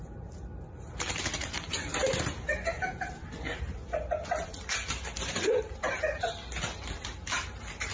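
Rapid crackling and clicking of paper towels rustling and scraping under a cat's paws on a tile floor, starting about a second in. Soft laughter from a person in the background.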